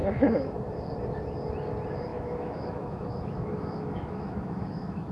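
Outdoor ambience: a steady faint hum that fades out near the end, with an insect chirping in a high, regular pulse about twice a second.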